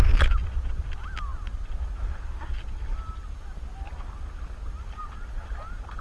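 Animal calls: a loud call right at the start, then many faint short squeaky calls with quick rises and falls in pitch, over a steady low rumble.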